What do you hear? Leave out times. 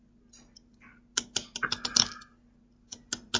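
A needle scraping and picking at a brittle disc of dalgona honeycomb sugar candy on a glass tabletop: faint, irregular clicks and ticks with a few short scratching scrapes as bits of the candy crack away.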